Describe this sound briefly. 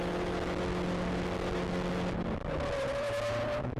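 Spec Racer Ford's four-cylinder engine at full throttle, heard from the onboard camera. Its pitch climbs steadily.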